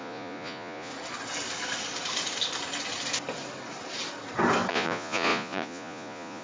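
An egg frying in a nonstick pan on a gas burner: a hissing sizzle for a couple of seconds after it goes into the pan. About halfway through comes a short burst of several loud clattering knocks as a food storage container and its lid are handled.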